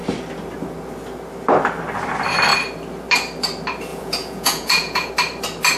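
Small bowl knocked and tapped against a blender jar to shake a dry spice rub into it: two separate knocks, then a quick run of sharp clinks over the last few seconds.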